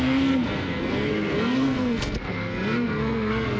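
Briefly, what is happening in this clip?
Snowmobile engine revving up and down again and again as the throttle is worked while riding in deep snow, its pitch rising and falling in quick swells.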